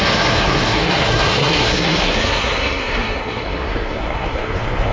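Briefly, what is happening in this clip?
Boeing 747 jet engines passing low overhead on final approach.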